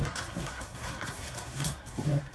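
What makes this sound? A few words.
gear mesh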